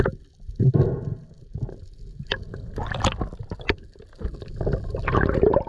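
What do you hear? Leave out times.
Muffled underwater water noise picked up by a camera in its housing: irregular gurgling, rushing surges that swell and fade several times as the diver swims.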